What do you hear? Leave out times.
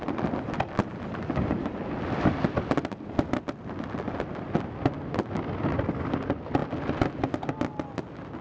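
Aerial fireworks shells bursting in a dense, irregular barrage: many sharp bangs in quick succession over a continuous crackle.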